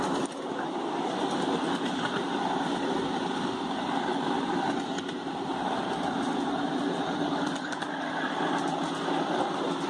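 Ride-on miniature railway train, pulled by a scaled-down EMD GP30 locomotive, running along its track. Heard from a passenger seat as a steady, continuous rumble.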